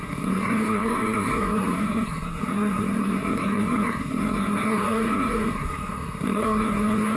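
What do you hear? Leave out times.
2006 Honda CRF250R's single-cylinder four-stroke engine running under throttle.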